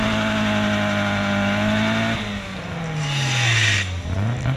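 Drift car engine revving up and held at high revs while the car slides sideways, heard from inside the car. The revs then fall away with a short burst of tyre screech about three seconds in, and the engine climbs again near the end.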